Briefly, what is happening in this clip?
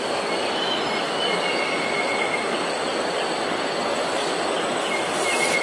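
Steady forest ambience: an even rushing hiss with short, thin, high calls now and then.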